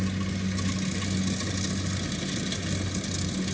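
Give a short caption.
Kubota rice combine harvester running steadily as it cuts through the rice, a continuous low engine and machinery hum.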